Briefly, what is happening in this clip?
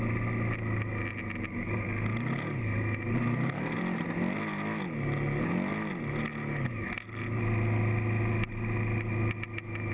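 Honda CRF1000L Africa Twin's 998 cc parallel-twin engine under way, its note dropping and climbing again several times as the throttle is eased and reopened.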